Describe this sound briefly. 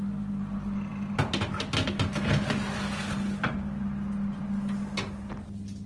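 Metal baking tray scraping and clattering as it is slid into a preheated oven.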